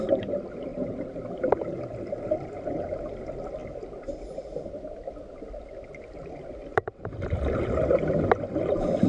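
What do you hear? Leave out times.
Underwater scuba regulator exhalations.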